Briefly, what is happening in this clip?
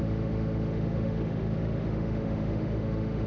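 Beechcraft S35 Bonanza's six-cylinder piston engine running steadily at low power, heard from inside the cockpit, with the propeller turning slowly while the plane waits on the runway before the takeoff roll.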